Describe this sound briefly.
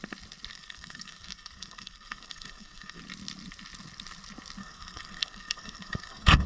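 Underwater coral-reef ambience heard through a camera housing.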